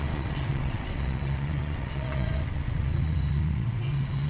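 Road traffic close by: vehicle engines running with a steady low hum under a noisy wash of traffic.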